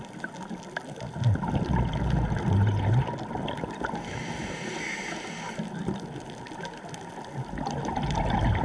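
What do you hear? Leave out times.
Scuba diver breathing through a regulator underwater: a short hissing inhale.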